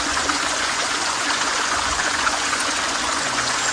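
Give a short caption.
Shallow stream flowing over a flat rock bed, a steady rush of water.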